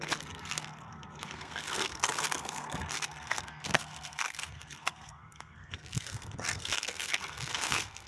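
Plastic wrap and tape crinkling and crackling as they are pulled off an air layer on a guava branch, with many small sharp clicks.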